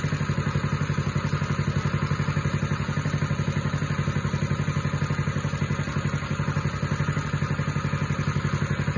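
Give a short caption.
Small gasoline engine on a walk-behind two-wheel tractor running steadily, warming up after a cold start.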